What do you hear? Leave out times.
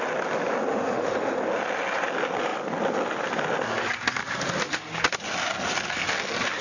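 Skateboard wheels rolling over rough asphalt and concrete, with sharp clacks of the board popping and landing.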